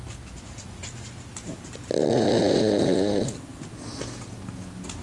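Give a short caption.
Cavalier King Charles Spaniel snoring in his sleep.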